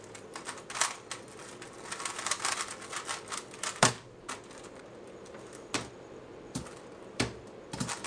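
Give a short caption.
A 3x3 speedcube being turned fast by hand: dense runs of plastic clicking and clacking as the layers turn, broken by short pauses. A few sharper single knocks stand out.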